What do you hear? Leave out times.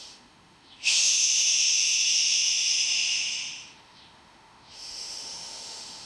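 A woman doing slow yogic breathing.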